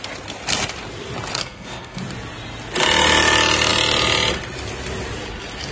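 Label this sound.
sewing machine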